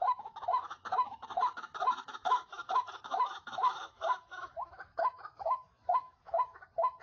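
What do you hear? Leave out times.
Lure-call recording of white-breasted waterhens calling.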